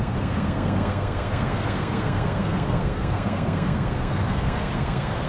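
Bass boat running steadily at speed under outboard power: a steady engine drone under the rush of water along the hull and wind buffeting the microphone.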